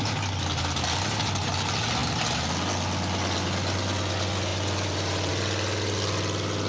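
Engine of a lifted 1971 Ford pickup mega truck running at low revs as the truck rolls slowly; the steady engine note settles to a more even pitch about two and a half seconds in.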